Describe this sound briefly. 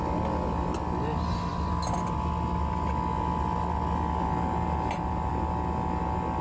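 Outdoor air-conditioner condensing unit running with a steady hum, with a few light metallic clinks from hand tools on the line fittings.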